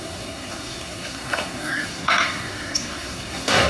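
Light clicks and knocks of a glass jar and a gooseneck kettle being handled on a kitchen counter. A sharp click comes a little past two seconds in, and a louder short clunk near the end as the kettle is set down on the stove.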